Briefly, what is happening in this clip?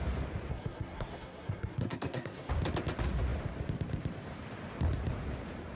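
Many machine guns firing at once in long, overlapping bursts of automatic fire, with a few louder single bangs standing out above the rattle.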